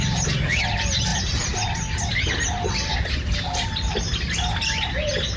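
A crowded aviary of small cage birds (finches, lovebirds and parakeets) chirping and twittering together. A lower call repeats about once a second through the high chatter.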